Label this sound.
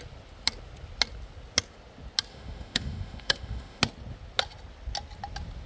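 tool on concrete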